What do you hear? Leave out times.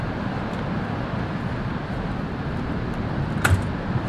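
Steady rushing outdoor background noise, with faint crackles from a wood fire burning in a small fire pit.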